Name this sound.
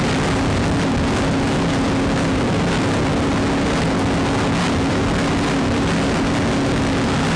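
motorboat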